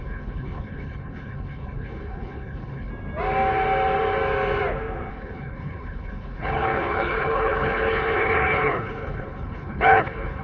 TRNSteam Polson 2 Steam Train Leaving Station TK SASSMKH8020
The Polson #2 steam engine built in 1912 pulls out of the station pulling some passenger cars behind it. The whistle is quite loud and it blows a few times as it crosses a couple of roads as it moves into the distance. Crossing bells and urban traffic can be heard as well as people watching the train.
Microphones: Sennheiser MKH 8020 in SASS
Recorder: Zaxcom Maxx